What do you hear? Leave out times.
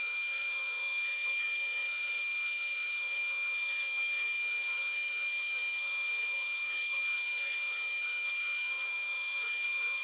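HTM1325 CNC router spindle running at high speed with a steady high-pitched whine.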